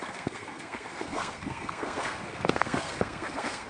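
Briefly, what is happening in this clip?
Water splashing irregularly as several people wade through a shallow river.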